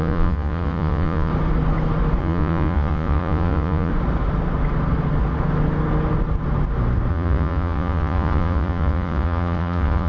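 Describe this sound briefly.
Mazda MX-5's four-cylinder engine heard from inside the car over steady road and wind noise.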